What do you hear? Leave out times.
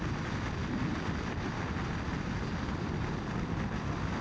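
Steady engine and road noise of a vehicle driving along a road.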